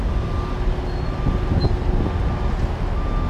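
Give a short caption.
Heavy diesel trucks running in a steady low rumble.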